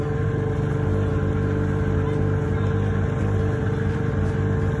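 Snowmobile engine running at a steady speed under load while towing two sleds on ropes, an even drone with no change in pitch.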